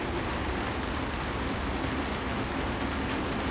Shaw St, Toronto, ON, Canada - Summer rainstorm from back porch
Rainstorm (and cat) from covered back porch.